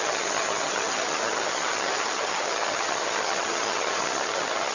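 Steady, even hiss of water flowing through a rocky stream channel, with a chorus of cicadas singing.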